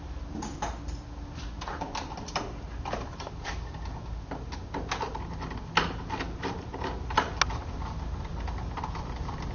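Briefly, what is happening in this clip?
Screwdriver and metal door-knob lockset parts clicking, tapping and rattling while the old lock is unscrewed and taken apart. The footage is fast-forwarded, so the clicks come quickly and irregularly over a steady low hum, with a few sharper clacks.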